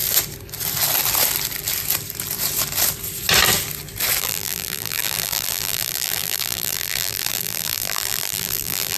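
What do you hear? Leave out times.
Clear plastic packaging bags crinkling and rustling as they are handled and pulled off.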